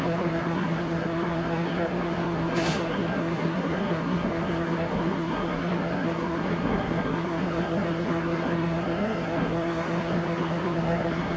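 Dako microwave oven running and heating a glass of water, giving a steady hum with a fan-like whir from its repaired high-voltage transformer, fan and turntable motor. The steady run shows the oven working normally after the transformer repair. A brief faint tick comes about two and a half seconds in.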